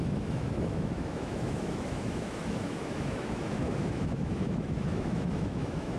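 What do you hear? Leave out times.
Small waves washing onto the beach, a steady surf rush, with wind buffeting the camera microphone.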